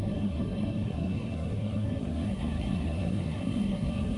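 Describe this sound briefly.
Helicopter in flight on its landing approach: the rotor gives a loud, steady deep rumble with a fast flutter, and the turbine and gearbox add several steady whining tones above it, unchanging throughout.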